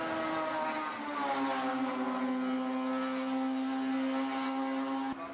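Racing car's engine at high revs passing close by, its note dropping in pitch as it goes past and then holding steady. Near the end the sound cuts off suddenly to a quieter engine note.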